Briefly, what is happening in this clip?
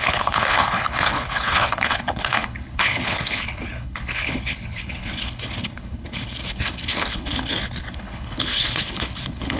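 Hands folding and creasing sheets and strips of origami paper: paper rustling, crinkling and rubbing.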